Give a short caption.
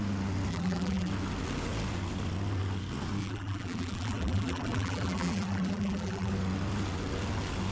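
Honda petrol walk-behind lawn mower running steadily at working speed as it cuts grass, an even engine hum with little change in pitch.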